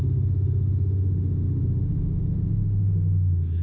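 Dodge Dakota R/T's 5.9-litre V8 idling steadily, just after being started. A few faint high tones come in near the end.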